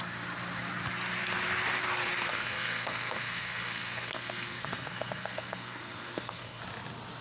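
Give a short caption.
N-gauge model of a two-car Kintetsu 1252 series train running past on its track. There is a rolling hiss that swells and fades as it nears and passes, over a faint motor hum.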